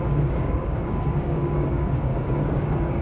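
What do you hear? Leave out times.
Onboard running sound of a Tobu 9000-series train with AFE chopper control.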